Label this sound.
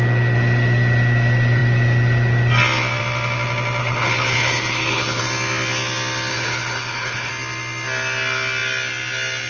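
table saw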